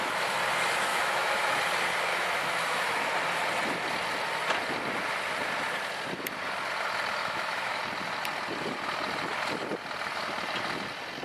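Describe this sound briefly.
Scania P380 tipper's diesel engine running as the loaded 8x4 truck manoeuvres.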